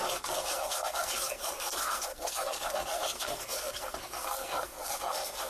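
A utensil stirring and scraping a thick paste of butter, sugar, cocoa and flour around a saucepan in quick, repeated strokes: the roux-like base of chocolate gravy being worked smooth before the milk goes in.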